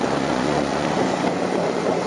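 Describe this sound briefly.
Motorcycle engine accelerating through the gears.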